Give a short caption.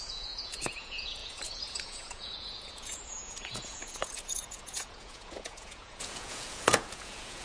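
A carbide-wheel glass cutter scoring a curved line on a sheet of stained glass, in a series of scratchy, high-pitched strokes with short squeaky chirps.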